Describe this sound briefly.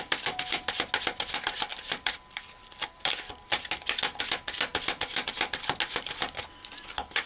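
A deck of tarot cards being shuffled by hand: a quick, dense patter of cards flicking against each other, with a few brief pauses.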